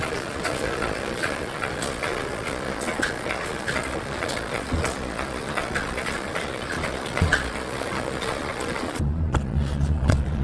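Light rain: irregular soft ticks of raindrops over a faint hiss. About nine seconds in it gives way to a low steady rumble.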